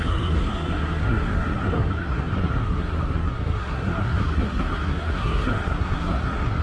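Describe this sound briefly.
Steady wind rush on a GoPro's microphone during a motorcycle ride at speed, over the running of the motorcycle and the surrounding traffic, with a wavering whine in the background.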